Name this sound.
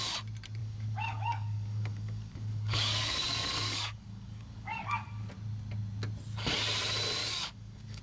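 cordless drill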